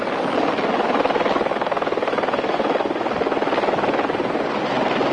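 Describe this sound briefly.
Helicopter close by, its rotor blades beating rapidly over a steady loud rush.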